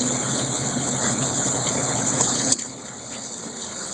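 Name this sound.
water hose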